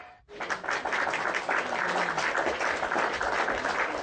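A crowd applauding: many hands clapping densely and evenly, starting abruptly about half a second in.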